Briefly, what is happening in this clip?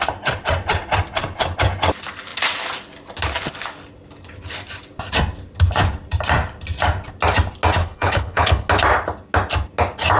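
Chef's knife chopping on a wooden cutting board.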